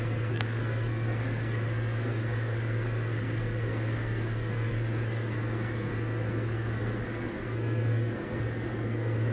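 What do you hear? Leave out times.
Diamond DA40's piston engine and propeller droning steadily in cruise, heard from inside the cockpit.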